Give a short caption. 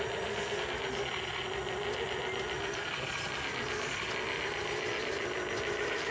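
Electric motors and gear trains of scale RC crawler trucks whining as they crawl over tree roots.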